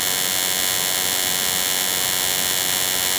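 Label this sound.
hum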